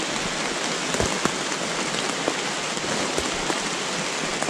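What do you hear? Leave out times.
Steady rain falling on the forest leaves.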